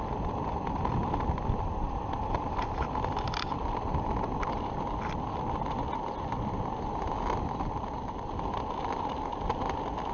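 Razor RipSurf waveboard's two caster wheels rolling fast on asphalt: a steady rolling rumble with a few small clicks, mixed with wind on the microphone.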